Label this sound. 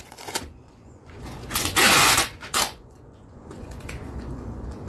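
packing tape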